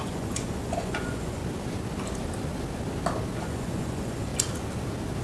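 A few light, irregular clicks and taps of a spoon against a small drinking glass of almond milk, with a sharper click late on.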